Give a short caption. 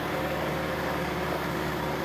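Massey Ferguson 385 tractor's diesel engine running hard under heavy load, pulling an overloaded sugarcane trolley.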